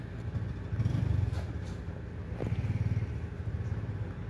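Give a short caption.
A dog and her puppies eating from a plastic bowl.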